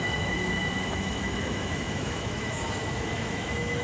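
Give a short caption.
Southeastern electric multiple unit pulling out of the station: a motor whine rising slowly in pitch as it gathers speed.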